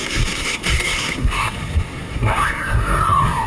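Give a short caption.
Heartbeat picked up through a chest-mounted action camera as a fast, regular low thump, the pulse raised by adrenaline.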